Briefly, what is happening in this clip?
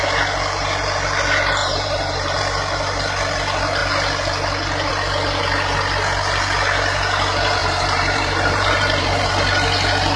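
Tractor engine running steadily under load while pulling a grader attachment over a dirt road.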